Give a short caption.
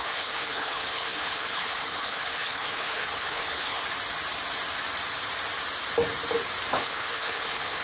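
Minced meat frying in a pan with a steady sizzle.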